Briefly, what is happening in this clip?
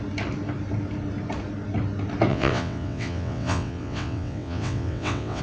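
Irregular plastic clicks, taps and knocks from the grey plastic motor head of a Morgan 3-in-1 vacuum cleaner as it is handled and turned over by hand.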